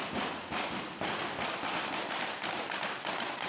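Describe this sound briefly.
A traca: a long string of firecrackers going off in rapid, continuous cracks, dipping briefly a couple of times.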